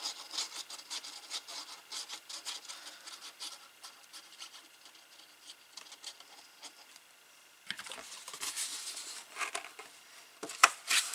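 Glue bottle nozzle scraping and tapping along the edge of a kraft cardstock flap as liquid glue is run along its gluing strip: a run of faint, irregular light clicks and scratches. In the last few seconds the card is handled and pressed down, with louder rustling and a few sharper clicks.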